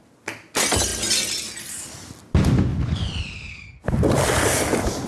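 Glass shattering and crashing in three loud bursts, about a half, two and a half and four seconds in, each trailing off. A falling ringing tone sounds between the second and third crash. It is a crash effect standing in for the tossed-away booklet smashing something.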